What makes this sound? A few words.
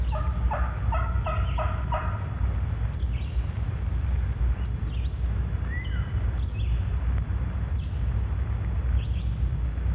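wild turkey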